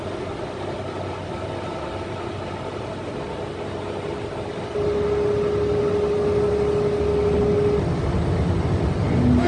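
Sabroe SAB 163 HF MK3 screw compressor unit running, driven by its 200 kW, 2960 rpm electric motor: a steady mechanical hum and hiss. It grows louder about halfway through and carries a steady tone for about three seconds, then cuts off suddenly.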